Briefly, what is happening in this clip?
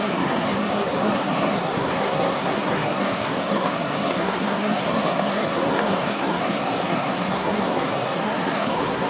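Shallow mountain river rushing over rocks and small rapids in a steady rush of water.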